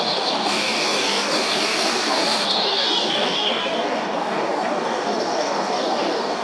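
Forest ambience: a steady hiss with faint birdsong, mostly in the first half.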